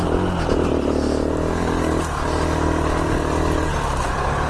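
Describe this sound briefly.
Enduro dirt bike engine running at low revs on a slow trail ride.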